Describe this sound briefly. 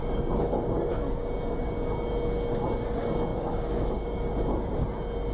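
Interior running noise of a CSR electric multiple unit: a steady rumble of wheels on rail with a constant electric whine.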